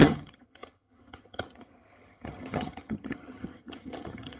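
Plastic MRE packaging crinkling and rustling as it is handled, with a loud handling noise right at the start and scattered crackles after it.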